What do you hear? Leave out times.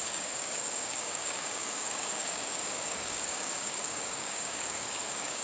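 Insects droning in one steady, high, continuous chorus.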